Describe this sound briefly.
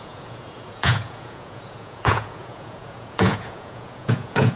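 Claw hammer striking the wooden deck framing.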